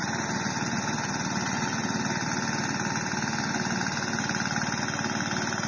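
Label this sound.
reaper engine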